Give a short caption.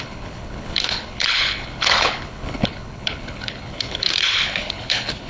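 Hard plastic clicks and snaps from the Hot Wheels T-Rex Takedown dinosaur's head mechanism being worked by hand, a handful of sharp clicks spread out, some in quick pairs.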